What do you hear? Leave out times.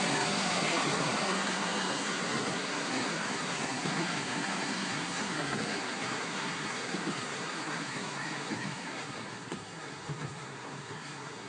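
Car driving at highway speed, heard from inside the cabin: steady road and tyre noise.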